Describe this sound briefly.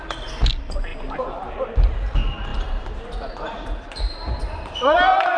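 Table tennis rally: the ball clicking quickly back and forth off the bats and table, with players' feet thumping and squeaking on the hall floor.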